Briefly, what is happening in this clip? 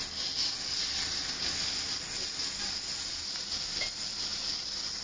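A seasoned beef chuck roast sizzling as it sears in a hot stainless steel skillet.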